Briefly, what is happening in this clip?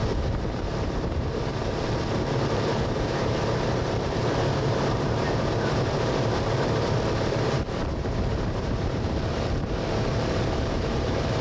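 Mercury outboard motor running steadily as the speedboat moves at speed, mixed with the rush of the hull and wake through the water and wind on the microphone.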